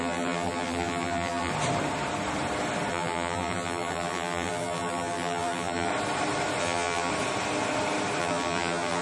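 1969 OM TMD 25/35 vertical lathe running with both crossrail toolheads on automatic feed: a steady machine whir with a constant hum, and a light click about one and a half seconds in.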